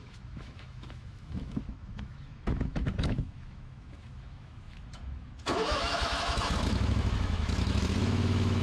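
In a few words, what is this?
mower engine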